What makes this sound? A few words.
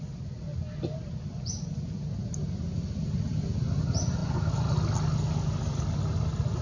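vehicle engine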